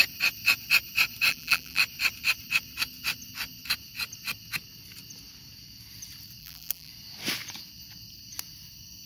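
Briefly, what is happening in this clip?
A steady, high insect drone with a wild animal's pulsed call over it.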